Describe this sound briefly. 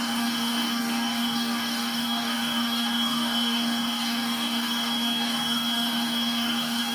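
FABtotum Personal Fabricator's milling spindle running steadily with a constant hum and high whine, a 0.1 mm engraving bit cutting isolation traces into a copper-clad PCB at slow feed.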